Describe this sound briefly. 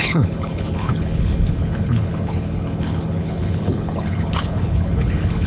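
Boat engine idling steadily, a low even hum, with a few short sharp knocks.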